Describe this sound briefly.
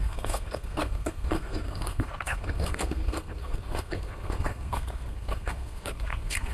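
Close-miked chewing and crunching of food with the mouth, starting on a mouthful of raw kenikir leaves, with frequent irregular wet mouth clicks and smacks.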